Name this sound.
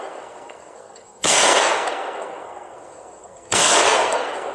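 pistol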